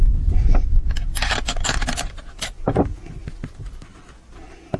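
Metal hand tools and small parts clinking, scraping and rattling against a chainsaw's housing as it is taken apart, with a dense cluster of clicks about one and a half seconds in and a few single clicks later. A dull low rumble in the first second.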